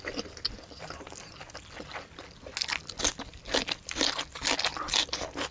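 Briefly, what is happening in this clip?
Close-miked mukbang eating.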